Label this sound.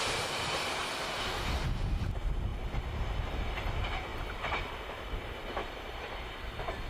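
train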